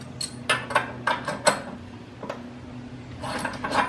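Light metallic clinks and taps of a steel scissor-jack crank handle, about a dozen irregular knocks with a brief ring, as it is set down and moved about on a metal floor drain grate. A steady low hum runs underneath.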